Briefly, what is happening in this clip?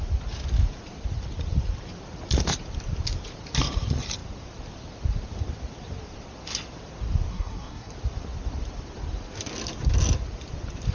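Via ferrata climbing gear being handled: irregular metallic clicks, jangles and scrapes of carabiners and lanyards against the steel safety cable and rock, with low rumbling on the microphone between them.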